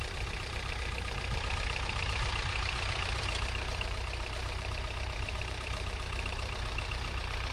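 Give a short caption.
1961 Massey Ferguson 35's 2.5-litre four-cylinder diesel engine running steadily with an even, unchanging note.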